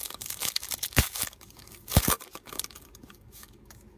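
A foil trading-card pack being torn open, its wrapper crinkling. There are two sharp, loud cracks, about a second and about two seconds in.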